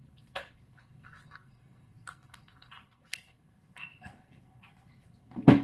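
Electric fan motor and its plastic parts being handled and fitted together: scattered small clicks and rattles, with a louder knock about five and a half seconds in.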